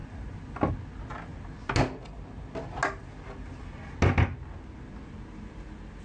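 A minibar fridge and its wooden cabinet door being shut: a run of short knocks and clunks, then a loud double knock about four seconds in as the door closes.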